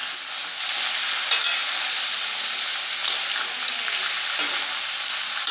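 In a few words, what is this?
frying vegetables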